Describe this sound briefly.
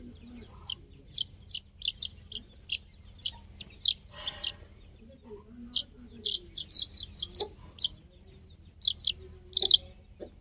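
Chicken chicks peeping.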